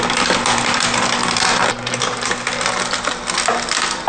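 Omega NC900 masticating juicer running with almonds, dates and mulberries being crushed by its auger. A steady low motor hum sits under rapid, irregular cracking and crunching, which thins out after about two seconds.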